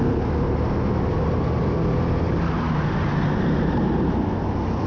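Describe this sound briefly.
Indoor racing go-kart engine running under racing load, its pitch rising and falling with the throttle.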